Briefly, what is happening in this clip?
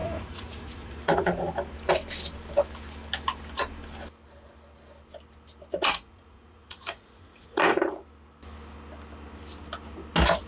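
Scattered sharp metallic clicks and clinks of rusty STEN Mk2 submachine-gun parts being handled and taken apart.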